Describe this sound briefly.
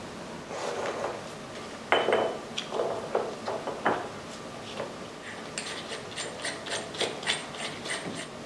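Metal-on-metal clinks and clatter as a steel front sprocket and its lock plate are handled and fitted onto the splined gearbox shaft of a Harley Sportster engine, with runs of rapid clicking from a ratchet driving in the sprocket bolts.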